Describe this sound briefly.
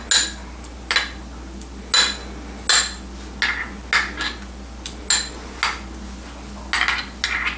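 Metal spoon clinking and tapping against a small glass jar of minced garlic as it is scooped out into a crock pot.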